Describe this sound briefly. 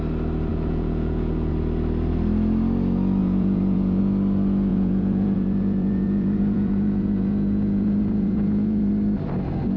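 CFMOTO 450 ATV's single-cylinder engine running under way.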